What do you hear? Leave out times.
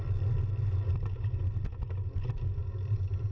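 Wind buffeting the microphone of a handlebar-mounted action camera on a moving road bike, with tyre and road noise: a loud, steady low rumble.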